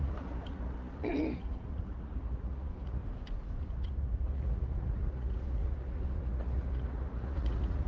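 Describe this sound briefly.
Steady low rumble of wind on an action camera's microphone and a bicycle rolling over block paving, with a few light clicks.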